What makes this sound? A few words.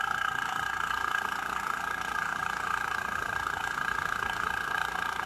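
air compressor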